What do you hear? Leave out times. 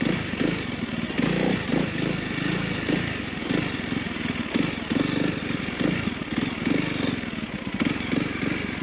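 Honda CRF300L's single-cylinder four-stroke engine running at low speed over rough, rocky ground, the note rising and falling with the throttle.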